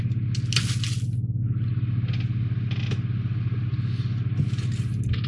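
Small model-kit parts, one of them metal, being handled on a table: a few sharp clicks at the start, a brief crinkle of plastic packaging about a second in, then a few lighter ticks, over a steady low hum.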